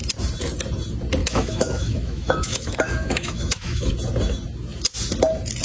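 Green beans clicking and rustling against a stainless steel mixing bowl as a capuchin monkey rummages through them, with irregular sharp taps and clinks over a steady low rumble.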